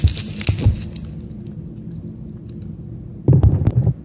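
A person biting and sucking on a frozen freezer pop in its plastic sleeve: a short cluster of clicks and mouth smacks about three and a half seconds in, after a quiet stretch.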